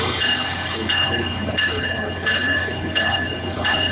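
Bell of an Amtrak ACS-64 electric locomotive ringing steadily, six rings about 0.7 s apart, while its passenger cars roll past over a steady low hum.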